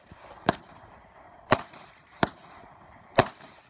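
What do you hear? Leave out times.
Aerial firework cake firing shot after shot.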